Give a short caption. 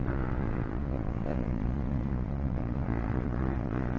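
Motorcycle engine running at a steady pitch while riding, with heavy rushing noise on the microphone.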